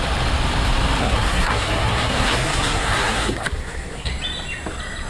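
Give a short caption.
A Tata Nano small car drives along the lane, its engine and tyres giving a steady running noise.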